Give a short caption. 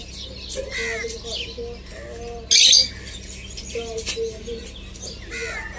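Birds chirping and calling all around.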